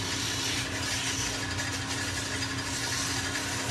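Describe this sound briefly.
Power sander motor starting up and running steadily.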